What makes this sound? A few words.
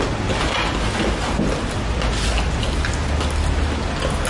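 chewing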